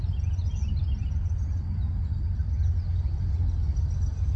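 Birds chirping in many quick, short notes over a steady low rumble.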